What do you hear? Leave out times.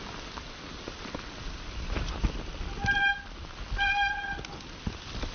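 Nukeproof Mega mountain bike descending a wet, leaf-covered dirt trail.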